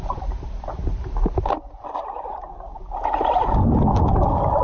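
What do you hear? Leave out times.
Muffled underwater noise picked up by a camera in a waterproof housing.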